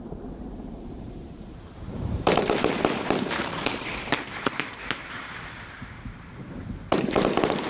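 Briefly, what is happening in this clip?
Red Rhino Fireworks 'Firehorse' firework cake firing a run of shots.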